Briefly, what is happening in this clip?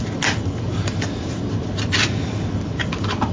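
Cardboard box being handled and opened by hand, with scattered rustles, scrapes and clicks of cardboard and plastic packaging.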